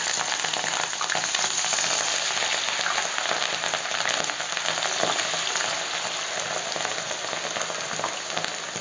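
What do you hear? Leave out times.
Batter-coated Brazilian spinach leaves deep-frying in a pot of hot oil.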